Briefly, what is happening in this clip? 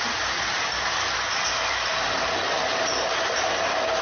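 Several small battery-powered toy trains running on plastic track: a steady whir of little electric motors and wheels, with a few light clicks and knocks.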